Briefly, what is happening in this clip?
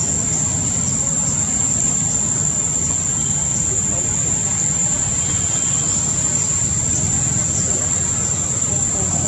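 Steady high-pitched drone of forest insects with faint short chirps repeating, over a low background rumble.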